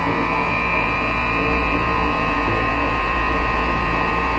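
Home central air conditioner's outdoor condenser unit running, a steady electric hum with several pitches layered together, as it is tested after its fan motor and capacitor were replaced.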